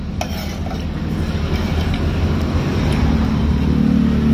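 A motor vehicle's engine running as a low, steady hum that grows louder over the last second or two. A spoon clinks once against the bowl near the start.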